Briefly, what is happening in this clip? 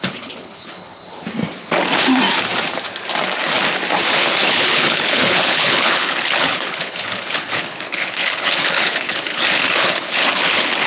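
Potting soil poured out of a bag into a metal-lined raised bed.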